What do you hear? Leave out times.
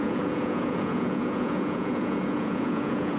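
Fire truck's diesel engine running steadily at high idle, as it does to drive the hydraulics of the raised aerial ladder platform.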